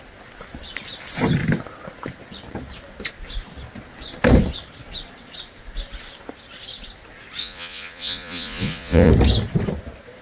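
Small birds chirping in short repeated calls, with one sharp knock about halfway through and a dull thud near the end.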